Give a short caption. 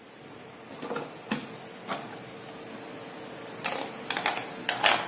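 Hard plastic parts of a Bolde Super Processor's citrus-juicer attachment clicking and knocking together as the reamer cone and lid are worked loose and lifted off the juice bowl.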